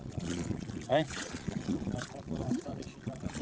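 Wind buffeting the microphone and choppy water lapping around a small fishing boat, a steady rough rumble, with a brief remark from a man's voice about half a second in.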